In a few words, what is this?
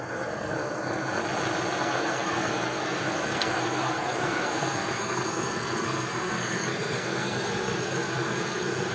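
gas torch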